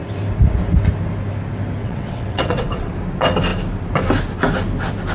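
Stainless-steel bench scraper chopping down through pastry dough onto a wooden board: a series of sharp knocks with a brief metallic ring, starting a little before halfway, after a couple of soft low thumps about half a second in.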